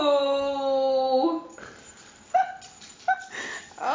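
A dog whining: one long drawn-out whine lasting about a second and a half, dipping slightly at the start and then held steady, followed by two short whimpers.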